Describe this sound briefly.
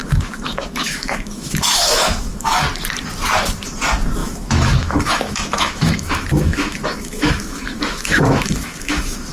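A chihuahua chewing and crunching on a piece of chicken, with irregular wet bites and crunches, some much louder than others.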